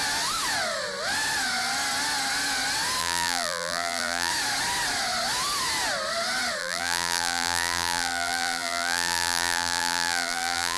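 GEPRC Cinelog 35 cinewhoop's brushless motors and ducted 3.5-inch propellers whining loudly, heard from on board. The pitch rises and falls continually with the throttle, with brief dips about a second in, around three and a half seconds in and around six and a half seconds in.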